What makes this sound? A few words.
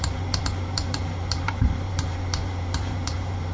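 computer clicks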